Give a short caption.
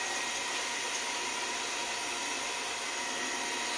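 Hair dryer running steadily, blowing air to spread and move wet fluid paint on the canvas.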